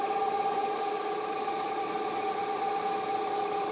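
Homemade motor-generator rig, an electric motor driving a 0.75 kW water-pump motor converted into a generator with a 9 kg flywheel, running at steady speed with an even, unchanging whine of several tones. It is running under load, powering two banks of light bulbs at about 300 W.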